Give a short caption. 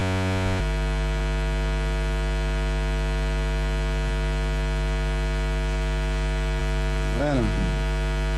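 Steady electrical mains hum in the sound system, a low buzz with many evenly spaced overtones that never changes.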